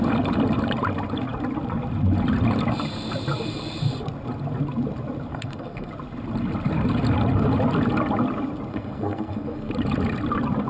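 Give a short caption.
Scuba diver breathing through a regulator, heard underwater.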